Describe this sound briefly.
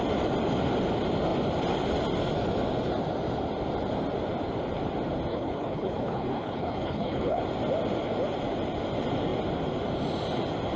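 Ocean surf surging and washing over the rocks at the water's edge: a steady, heavy rush of water, with wind on the microphone.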